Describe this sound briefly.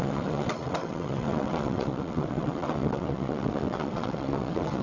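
Queensland Rail 2000 class diesel rail motor running over the track: steady wheel-on-rail rumble and clatter.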